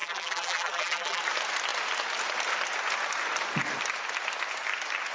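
Audience applauding steadily at the end of a stage dance performance, with one brief low sound about four seconds in.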